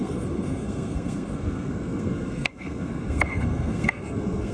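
Steady wind rumble on the microphone. From a little past halfway, four sharp, evenly spaced knife strokes on a cutting board, as vegetables are chopped.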